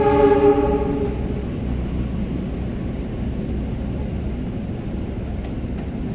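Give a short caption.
Train horn giving two short blasts.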